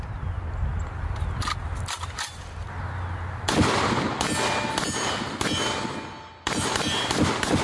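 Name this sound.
pistol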